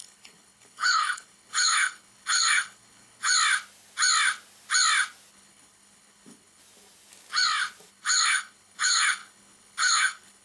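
Sound box of a Wild Republic Audubon plush American crow playing its recorded American crow call: two bouts of six caws, evenly spaced, with a pause of about two seconds between the bouts.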